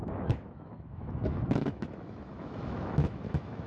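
Aerial fireworks shells bursting in a series of sharp bangs: one about half a second in, a cluster just before two seconds, and two more a little after three seconds.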